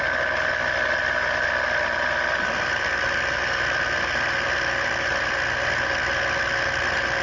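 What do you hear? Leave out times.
A paramotor's engine and propeller run steadily in flight, a loud drone with a high whine.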